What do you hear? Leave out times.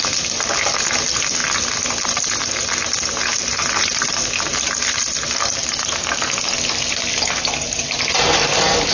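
Panko-breaded jalapeño poppers deep-frying in oil heated to 350 °F.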